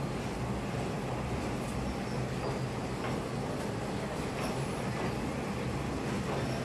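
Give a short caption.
Passenger train running on the rails, heard from on board: a steady rumble with irregular clacks of the wheels over the rail joints.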